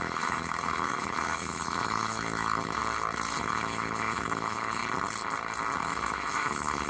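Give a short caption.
Alpine 7588 car stereo head unit putting out faulty sound.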